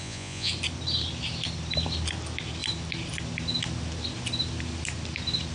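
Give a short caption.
Flexcut detail knife paring basswood by hand: a string of short, sharp slicing clicks, about a dozen spread irregularly, as facets are cut off the corners of a small carved bird.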